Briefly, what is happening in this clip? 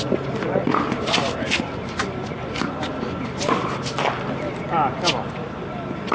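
Tennis rally on a hard court.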